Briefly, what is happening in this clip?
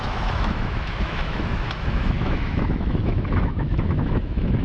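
Wind buffeting the microphone of a moving bicycle rider, a steady low rumble, with road traffic passing alongside.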